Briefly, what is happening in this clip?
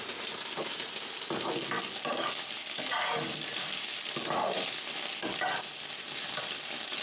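Chopped food sizzling in a frying pan with a steady hiss, broken by frequent irregular scrapes and knocks as it is stirred in the pan.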